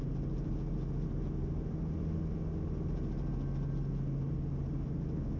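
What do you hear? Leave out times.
Helicopter in flight: its engine and rotor make a steady, unchanging drone with a strong low hum.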